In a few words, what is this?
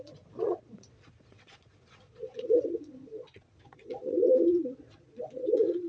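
pigeon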